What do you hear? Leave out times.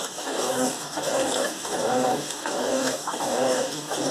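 Electrolux Turbo Limpeza 8 kg top-loading washing machine agitating a full tub of water and clothes.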